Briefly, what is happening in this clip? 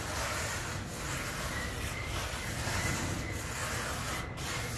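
Hand plastering float rubbed over a fresh plaster wall in quick strokes while finishing the surface. It makes a steady rough rubbing broken by many brief pauses.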